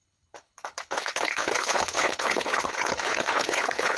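A crowd applauding, hand claps coming in after a short silence about a second in and then running thick and steady.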